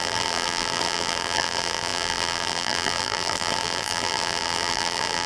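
Steady mechanical hum of a motor or fan running, with a constant high whine over it and two faint light ticks a little past the middle.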